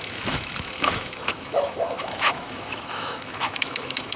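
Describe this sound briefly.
E-bike being ridden off a driveway onto the road: steady rolling and wind noise with scattered knocks and rattles from the bike.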